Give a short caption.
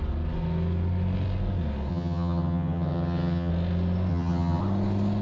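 Infiniti Q50 3.0t's twin-turbo V6 heard from inside the cabin, accelerating through the gears.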